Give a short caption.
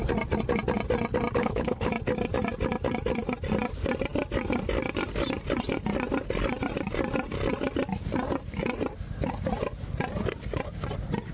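Bizon Rekord combine harvester working in the field, its diesel engine and threshing machinery running loud, steady and rough.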